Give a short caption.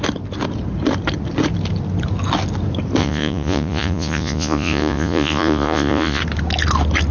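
Close-miked chewing of crunchy pickled red radish (fukujinzuke).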